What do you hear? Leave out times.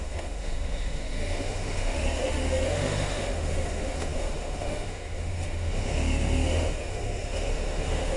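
Parallel-twin adventure motorcycle engine running under way on a dirt track, its pitch rising and falling with the throttle.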